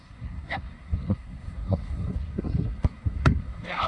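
Dull thuds of footfalls and movement on grass, then two sharp knocks in the last second, the second one the loudest, as a football is struck and the goalkeeper dives to save it. A short voice is heard near the end.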